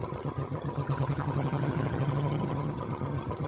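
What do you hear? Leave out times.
Motorcycle engine running on the move, its rapid firing pulses steady throughout. It grows louder in swells as it pulls harder.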